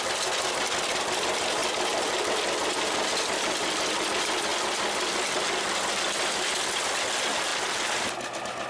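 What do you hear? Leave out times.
McCormick-Deering grain binder running through barley.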